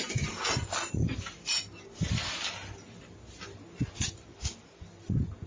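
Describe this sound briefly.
Irregular clinks, clicks and knocks of small metal parts, bolts and wrenches being handled against a plastic wheel hub and a tile floor during balance-bike assembly.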